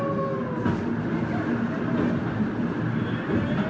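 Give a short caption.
Scenic Railway cable-hauled carriage running down its steep track: a steady rumble of wheels on rail, with squeals that slowly rise and fall in pitch and occasional sharp clicks.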